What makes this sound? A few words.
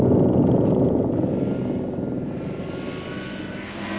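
engine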